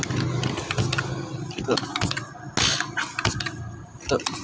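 Scattered mechanical clicks and knocks from handling an uklik air rifle and its scope, with one louder sharp crack a little under three seconds in.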